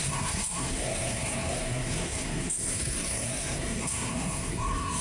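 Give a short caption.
Freight train of flat wagons loaded with shipping containers rolling past close by: a steady rumble of steel wheels on rail, with thin, high squeals of the wheels coming and going as the wagons run through a curve.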